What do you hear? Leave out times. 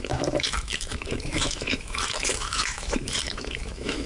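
Close-miked ASMR chewing of French fries: many irregular, sharp wet mouth clicks and smacks as the fries are bitten and chewed.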